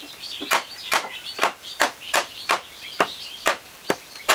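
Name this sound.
hammer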